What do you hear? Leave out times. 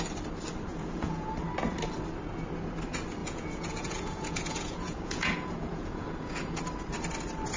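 Small kitchen knife peeling the skin off a raw green mango: faint, scattered scrapes and clicks of the blade.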